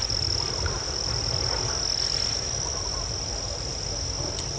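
An insect trilling steadily at one high pitch, over a low rumble.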